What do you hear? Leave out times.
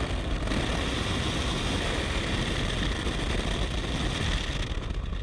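Loud, steady rush of wind at the open door of a skydiving jump plane in flight, mixed with the drone of the aircraft's engine.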